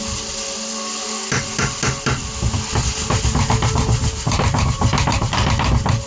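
Spatula knocking and scraping in a frying pan as a potato, onion and mince samosa filling is stirred. About one and a half seconds in come four sharp knocks, then a quick run of scrapes and taps for about three and a half seconds, over a faint hiss and a steady hum.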